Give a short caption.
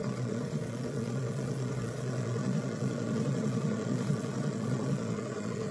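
Two-cylinder double-acting model marine steam engine running.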